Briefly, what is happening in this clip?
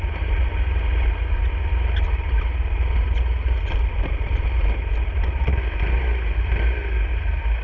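Honda CRF250 dirt bike's single-cylinder four-stroke engine running while riding a rough dirt track, its pitch rising and falling with the throttle. Scattered sharp knocks come from the bumps along the way.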